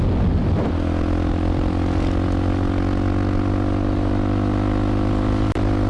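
Honda CRF150L's single-cylinder four-stroke engine running steadily at a cruising pitch while the bike is ridden along the road. The sound cuts out for an instant about five and a half seconds in.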